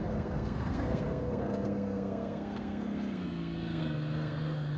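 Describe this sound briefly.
M4 Sherman tank driving at speed, its engine running loud and steady.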